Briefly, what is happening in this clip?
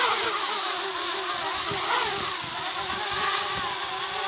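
Eachine Falcon 180 mini quadcopter's motors and propellers buzzing in flight. The pitch wavers up and down continually as the throttle changes while the quad is buffeted and corrected.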